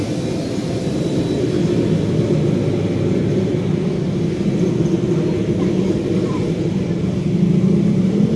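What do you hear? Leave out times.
Steady low rumble of a large hand-spun potter's wheel turning.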